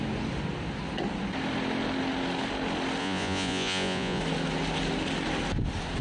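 A steady low mechanical hum, like a motor running, with a single sharp click about half a second in and a few low thumps near the end.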